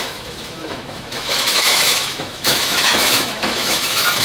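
Busy kitchen noise while a knife cuts rib meat from a beef rib rack: clatter and clinks, with two sharp knocks, one at the start and one under three seconds in, and indistinct voices.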